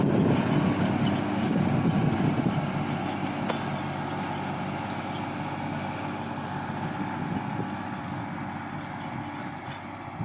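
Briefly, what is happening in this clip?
New Holland 6010 tractor's diesel engine running under load while pulling a chisel plough through extremely hard, dry soil.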